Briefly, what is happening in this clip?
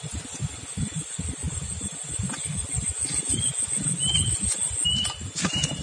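Riverbank ambience: wind buffeting the microphone as a fluttering low rumble, under a steady high insect drone.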